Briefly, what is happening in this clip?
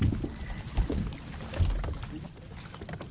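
Water and wind noise around a bass boat, with a scatter of knocks and thumps on the boat.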